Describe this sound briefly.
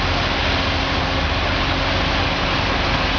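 Truck-mounted, engine-driven pressure washer running steadily at a constant speed, with a low hum and a dense hiss from the high-pressure spray.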